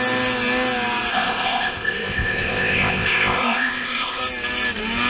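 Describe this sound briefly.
Snowmobile engine running at low revs with a rhythmic pulse.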